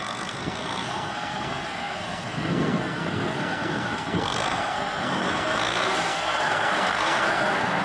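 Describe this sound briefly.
Kubota M6040SU tractor's diesel engine running steadily under load as it pulls a disc plough through the soil.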